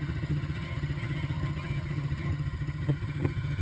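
ATV engine idling steadily with a rapid, even low pulse, and a couple of light clicks or knocks a little after three seconds in.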